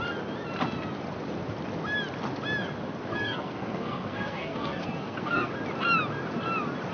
Soundscapes > Nature
General ambiance Clapoti, seagulls, some sporadic voices and cough.